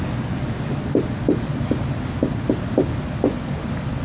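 Dry-erase marker writing on a whiteboard: a quick run of light taps and short scratchy strokes, bunched between about one and three and a half seconds in.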